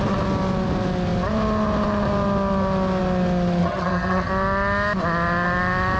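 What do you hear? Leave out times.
Triumph Street Triple RS three-cylinder engine through an aftermarket Spark exhaust, heard close to the silencer while riding.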